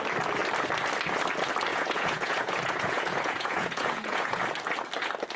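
Audience applauding, a steady round of clapping that thins out near the end.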